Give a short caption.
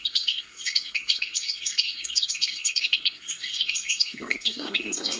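European goldfinches twittering: a rapid, unbroken chatter of short high chirps and trills, the subsong used to stir other goldfinches to sing.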